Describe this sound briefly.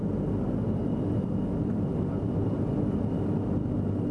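Antonov An-22's four Kuznetsov NK-12 turboprops with contra-rotating propellers, heard from inside the cockpit as a loud, steady drone with a constant low hum during the landing.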